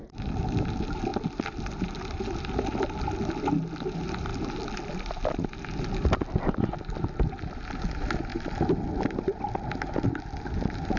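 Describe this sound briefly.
Water noise heard from under the surface.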